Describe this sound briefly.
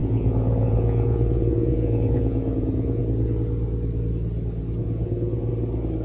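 Diesel engine of a squid-fishing boat running under way at a distance.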